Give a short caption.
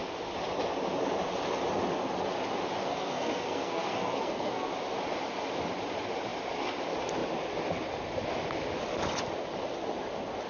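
Sea waves washing against the breakwater's tetrapods and rocks, a steady rushing that swells and eases.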